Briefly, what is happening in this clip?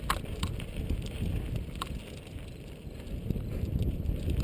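Cyclocross bike riding over a dry dirt and gravel course: wind rushing on the microphone and tyres running over the ground, with scattered sharp clicks and knocks from the bike.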